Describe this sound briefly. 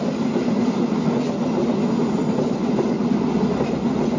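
Diesel-hauled passenger train approaching and passing at speed.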